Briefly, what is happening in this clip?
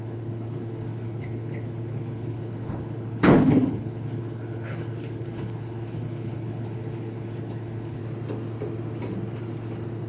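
A steady low mechanical hum.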